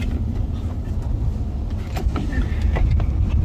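A few faint clicks and rustles of hands working a car seat's rail latch, over a low steady rumble.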